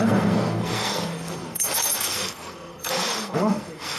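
A small hard object dropped into a glass ashtray, clinking a few times in quick succession as it bounces and settles, about two seconds in.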